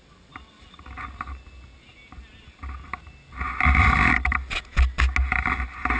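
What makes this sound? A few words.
rustling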